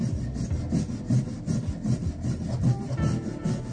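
Steel wire brush scrubbed hard back and forth over a rusty steel adjustable wrench in quick rasping strokes, several a second. It is scraping off surface rust softened by a vinegar soak.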